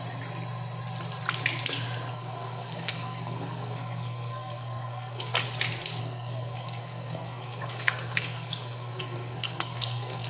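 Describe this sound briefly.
Warm water running from a tap into a sink.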